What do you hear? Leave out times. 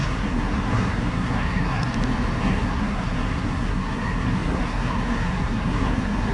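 Class 170 Turbostar diesel multiple unit's underfloor diesel engines running with a steady low hum as the train pulls slowly into the platform and stops.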